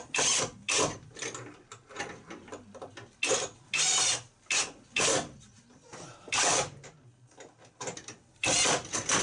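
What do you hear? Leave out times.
A hand tool or power driver fastening a winder bracket and its wooden packer block, in about a dozen short bursts.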